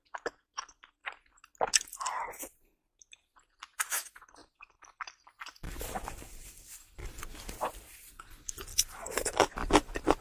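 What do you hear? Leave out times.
Close-miked eating of soft dumplings in chili oil.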